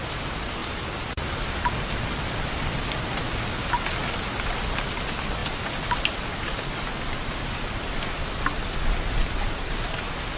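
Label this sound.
rain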